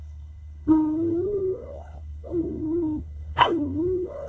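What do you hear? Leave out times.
A dog whining and crying in a string of drawn-out whines that bend up and down in pitch.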